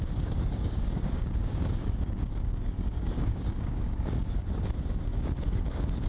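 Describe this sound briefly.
Big Dog K9 chopper's V-twin engine running steadily at road speed, heard from the rider's seat with wind noise over it.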